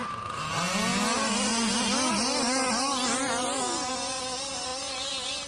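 Small gas two-stroke engine of a 1/5-scale RC car, revving up about half a second in and then wavering up and down in pitch as the throttle is worked, loudest in the middle and easing off near the end.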